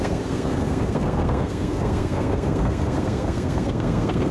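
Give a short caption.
Wind buffeting the microphone over the steady drone of a passenger boat's engine as the boat runs across open water, with occasional brief knocks and gusts.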